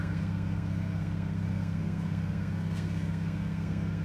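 Steady low hum made of a few even, unchanging tones, with no speech over it.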